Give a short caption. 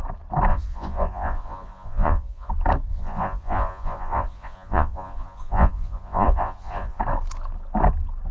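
Water splashing and lapping around an inflatable stand-up paddleboard as it is paddled: a continual run of short, irregular splashes over a low steady rumble.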